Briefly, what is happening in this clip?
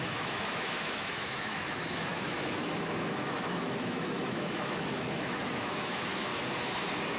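Steady, dense rocket-engine noise of a Space Shuttle launch, heard from launch footage played through a display screen's speakers.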